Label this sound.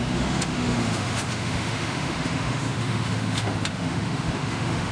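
car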